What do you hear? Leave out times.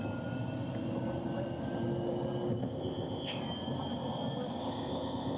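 Tram running on its rails, heard from inside the driver's cab: a steady rumble of wheels on track with the electric traction motors whining.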